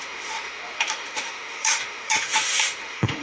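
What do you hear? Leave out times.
Small metal parts clicking and clinking as screws and nuts are handled and fitted to a metal plate by hand.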